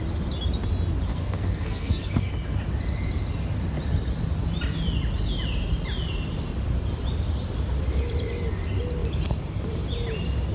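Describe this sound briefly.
Birds singing and calling, with short high chirps and trills throughout.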